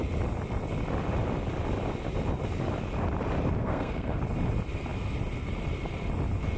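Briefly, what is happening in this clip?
Steady wind rushing over the microphone of a moving vehicle travelling along a road, a loud, even rumble with no clear engine note.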